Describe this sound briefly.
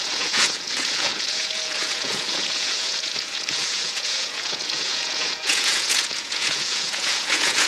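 Wrapping paper being torn and ripped off gift boxes by hands: a continuous crackling rustle of paper.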